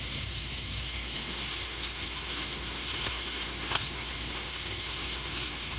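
Motor-driven lift chain of a K'NEX roller coaster running: a steady whirring rattle with a few sharp clicks.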